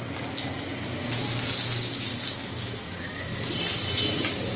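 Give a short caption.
Shami kebabs sizzling in shallow oil on an iron tawa.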